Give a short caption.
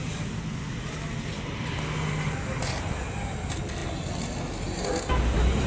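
Electric arc (stick) welding on a motorcycle's side-stand mount: the arc crackles and hisses steadily, with a few brief pauses.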